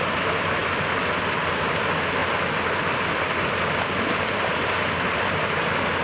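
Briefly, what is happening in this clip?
Steady rush of running water, even and unchanging.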